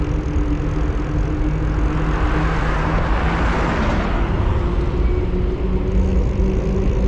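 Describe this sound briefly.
Road traffic passing along a city street, heard from a moving bicycle: car engines humming and tyres on the road.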